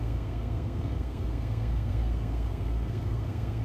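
Rooftop Hussmann Protocol refrigeration rack compressors running with a steady low hum. The rack includes a compressor diagnosed as bad, which now and then clicks and drops its current draw. In this stretch it runs evenly, with no click.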